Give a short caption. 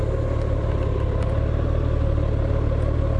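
Large touring motorcycle engine idling steadily while the bike stands at a junction.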